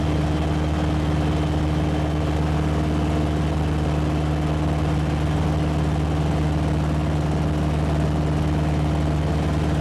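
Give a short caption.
Steady drone of a piston aircraft engine and propeller in flight, heard from inside the filming aircraft's cabin along with wind noise.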